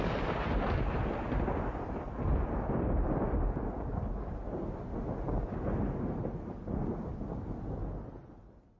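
A thunderclap rumbling, loudest at the start, rolling on with a few swells and dying away about eight seconds in.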